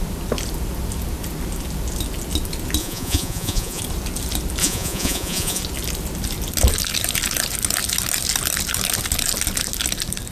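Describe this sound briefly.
A wire whisk working softened cream cheese in a glass bowl.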